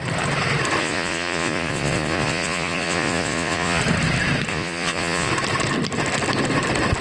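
Bicycle rear-hub freewheel ticking rapidly as the wheel turns without pedalling, over a steady rush of road and wind noise.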